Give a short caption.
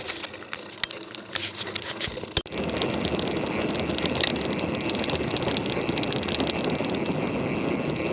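Mountain bike rolling over a dirt track: a steady rush of tyre and wind noise with sharp knocks and rattles as the bike hits bumps.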